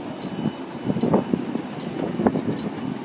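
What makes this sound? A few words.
miniature train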